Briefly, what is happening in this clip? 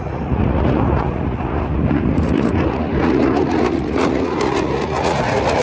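Jet noise from an F-35A Lightning II's single Pratt & Whitney F135 turbofan as the fighter flies past in a display turn.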